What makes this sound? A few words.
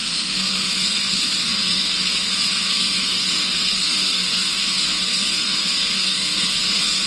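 hiss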